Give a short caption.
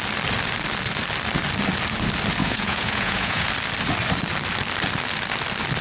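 LHB passenger coaches rolling past on the track: a steady rushing noise full of fine clicks from the wheels on the rails, mixed with rain.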